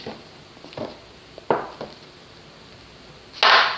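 Offset spatula scraping and swirling through stiff, half-frozen ice cream in a plastic tub: three short strokes about two-thirds of a second apart. A louder short burst comes near the end.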